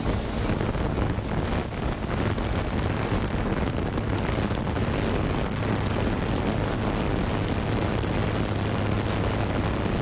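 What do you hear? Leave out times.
3DR Solo quadcopter's motors and propellers running steadily, picked up by the GoPro slung beneath it, with a low hum that strengthens and fades and wind rushing over the microphone.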